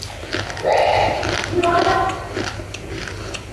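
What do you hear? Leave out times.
A person chewing something crunchy with closed lips close to the microphone: a steady run of small crunches and wet mouth clicks.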